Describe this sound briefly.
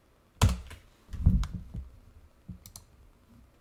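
Computer keyboard typing and clicking in scattered strokes, with a few louder sharp clacks and knocks among quieter taps.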